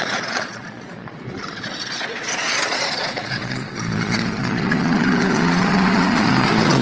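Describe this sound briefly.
Electric Traxxas 1/16 Slash 4x4 RC truck driving over gravel.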